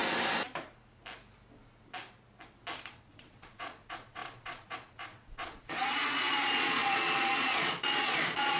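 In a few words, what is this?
power tool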